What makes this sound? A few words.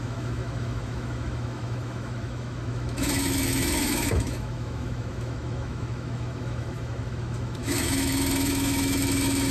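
sewing machine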